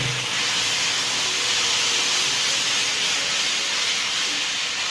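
Steady cooking hiss on a gas stove: sugar and water caramelising in a hot pan beside a kadai of reducing milk.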